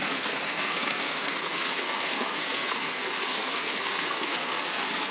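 Small mountain brook running: a steady, even rush of flowing water.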